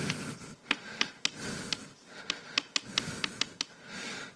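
Chalk writing block capitals on a blackboard: short scratchy strokes broken up by a dozen or so sharp taps as the chalk strikes the board.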